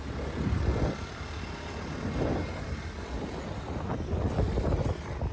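Wind buffeting the microphone in uneven gusts over a heavy low rumble, as heard riding in a moving vehicle.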